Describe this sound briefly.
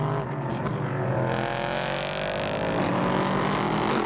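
LMP3 prototype and GT3 racing cars passing one after another at speed.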